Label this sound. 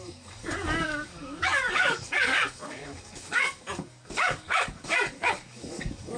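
dog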